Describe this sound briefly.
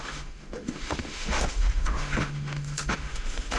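Footsteps on a loose rocky dirt trail.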